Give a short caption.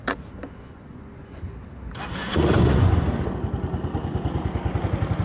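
A few clicks.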